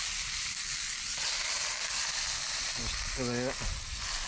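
Meat sizzling in oil on a hot stone slab: a steady high sizzle that flares up suddenly about one and a half seconds in.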